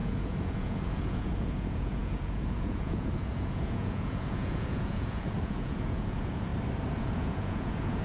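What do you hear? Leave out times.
Steady wind buffeting on an unshielded GoPro Session 5 microphone on a moving KTM Duke 125, with the bike's single-cylinder engine running underneath.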